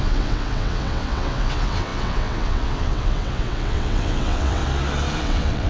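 Road traffic noise with the steady low rumble of a motor vehicle running close by, cutting off abruptly near the end.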